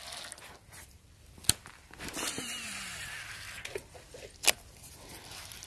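Handling a baitcasting rod and reel: two sharp clicks about three seconds apart, with a short rushing swish between them.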